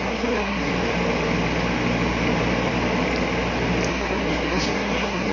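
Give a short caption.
Steady mechanical room hum from an appliance, with a few faint, soft, wet mouth clicks as ripe mango is eaten by hand.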